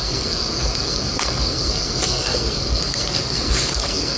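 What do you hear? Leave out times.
A steady high-pitched insect drone, with scattered sharp crackles and snaps from an open fire of twigs and leaves.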